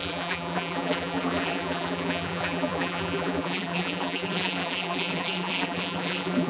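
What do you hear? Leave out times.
Metal spatula scraping and clanking against a wok in rapid repeated strokes as noodles are stir-fried, over a steady background roar.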